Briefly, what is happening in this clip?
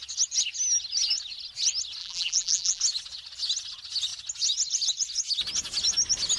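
Bird-lure recording of small songbirds twittering: a dense, unbroken stream of rapid, high chirps.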